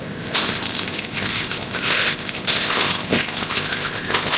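Plastic packaging crinkling faintly and irregularly as a plastic-wrapped rolled canvas and a strip of sealed plastic bead bags are handled, starting about half a second in.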